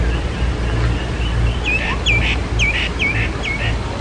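A bird calling: a run of five short, sharp, repeated notes, about two a second, starting about two seconds in, with fainter chirps before them.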